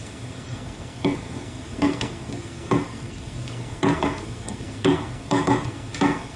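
A series of short clicks and creaks as a clamp is tightened down on a pocket-hole-screwed pine corner joint. They are spaced out at first and come several a second near the end. The joint is under load of about 100 pounds and the wood is flexing.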